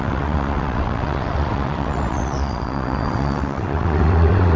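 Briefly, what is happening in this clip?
Outdoor vehicle noise.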